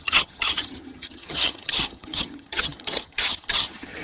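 Stiff brush scrubbing caked sand and rust off a corroded WWII MP40 submachine gun: a quick run of short rasping strokes, two or three a second.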